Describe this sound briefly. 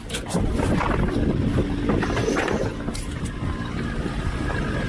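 Knocks and clatter from an airless spray gun being handled on a corrugated steel roof.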